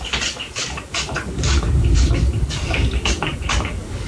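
A perfume spray bottle sprayed again and again in short hisses, about two to three a second, with clothing rustle and low thuds of movement underneath.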